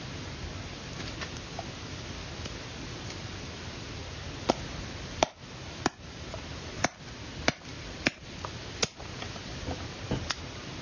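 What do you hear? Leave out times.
Wood fire crackling and popping.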